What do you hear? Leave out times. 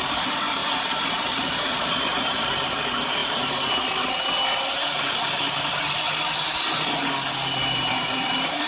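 Worx WG305.1 14-inch corded electric chainsaw running continuously as it cuts straight down through a rotten stump. Its motor pitch dips and recovers several times as the chain bites into the wood.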